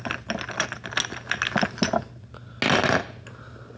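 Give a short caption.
Plastic chess pieces knocking and clattering irregularly as they are picked up and set down on a chessboard, with bursts of handling noise between the clicks.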